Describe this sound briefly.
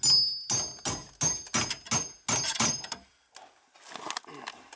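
Sharp metal-on-metal knocks on copper water pipe as a valve fitting is worked into place, ready for soldering.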